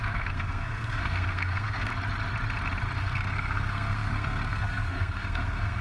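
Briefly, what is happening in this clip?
Briggs & Stratton LO206 single-cylinder four-stroke kart engine running hard at racing speed: a steady low drone under a dense hiss, swelling and easing a little over the laps.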